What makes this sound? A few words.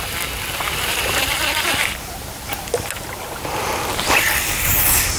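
boat ambience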